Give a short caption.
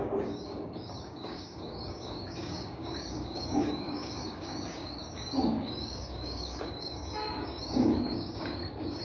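Pigeon squabs begging while an adult pigeon feeds them beak-to-beak.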